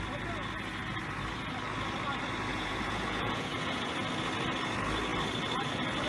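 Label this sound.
machinery engine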